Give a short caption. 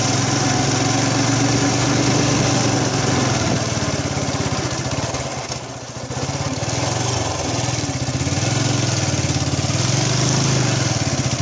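Motorcycle engine running steadily at low speed on a rough dirt track.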